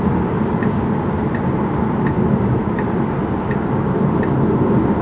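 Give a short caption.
Steady road and tyre noise inside the cabin of an electric Tesla Model 3 cruising at highway speed, about 59 mph.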